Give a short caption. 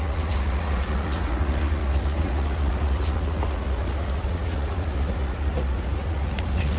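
Steady low roadside rumble with a faint steady hum and a few light clicks scattered through it; no single vehicle passes.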